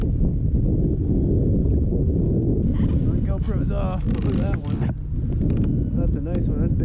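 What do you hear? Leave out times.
Wind buffeting the microphone: a heavy, steady low rumble across open water.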